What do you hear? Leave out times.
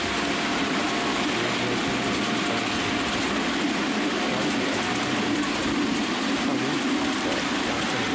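Ride-on miniature railway train hauled by a miniature Class 43 HST locomotive, running steadily along the track and heard from a passenger car: a continuous rumble and rattle of wheels on rail.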